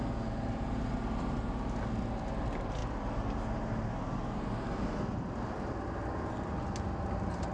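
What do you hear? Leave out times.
Steady drone of a passenger launch's engines heard from inside the cabin, a low hum under a constant rushing noise.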